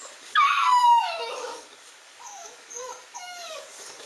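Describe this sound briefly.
Labrador retriever puppy whining and whimpering in a string of short, high cries.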